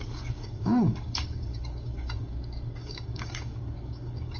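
A person chewing food close to the microphone, with scattered light clicks and a short hummed "mm" about a second in.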